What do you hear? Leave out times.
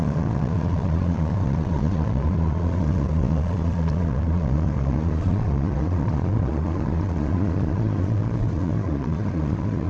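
Jet engines at takeoff power as aircraft climb out: a steady, loud, low rumble.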